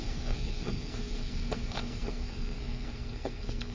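ASMR mouth sounds made against a filled blue disposable glove held at the lips: scattered small wet clicks, several in a few seconds, over a steady low hum.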